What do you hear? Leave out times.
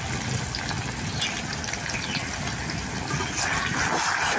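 Chicken and sesame curry sizzling in oil in an aluminium kadai over high heat, a sign that the sesame has released its oil.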